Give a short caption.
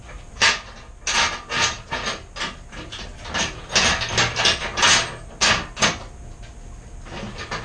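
Quick metal clicks and knocks from a pressure pot's lid and clamp screws being fitted and turned down to seal it, coming in runs of rapid clicks with a couple of short lulls.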